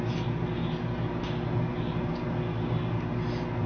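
Steady low hum of a running appliance, with a faint click near the start.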